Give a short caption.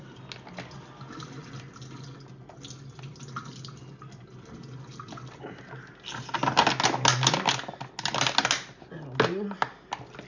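Filtered water streaming from a Sawyer Squeeze water filter into a stainless steel sink as its soft plastic bottle is squeezed hard.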